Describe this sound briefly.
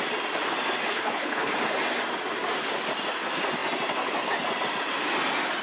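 Freight train cars rolling past close by at speed: a loud, steady rush of steel wheels on rail, with clacks as the wheels cross the rail joints.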